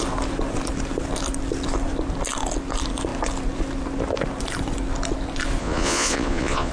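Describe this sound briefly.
A person biting into and chewing a flaky, crisp-skinned pastry roll: crackly crunches throughout.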